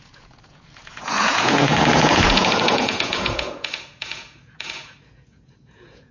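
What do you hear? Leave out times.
The sound-designed alien creature clicking.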